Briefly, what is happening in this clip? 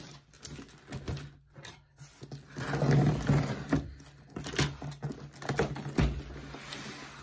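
Scissors cutting the packing tape on a cardboard shipping box to open it, with a stretch of scraping and rustling, and scattered knocks and clicks of cardboard being handled.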